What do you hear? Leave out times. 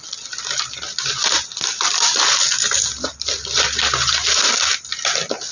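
Plastic strapping-tape strips (pattai wire) rubbing against each other as hands weave them through the tray, in irregular scrapes with sharp clicks.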